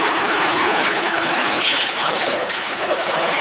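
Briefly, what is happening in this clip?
Tractor-PTO-driven wood chipper running: a loud, steady mechanical din with occasional sharp cracks.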